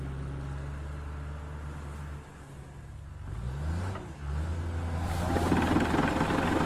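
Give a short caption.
Mono-boom almond tree shaker at work: its engine runs steadily, dipping and rising in pitch between trees.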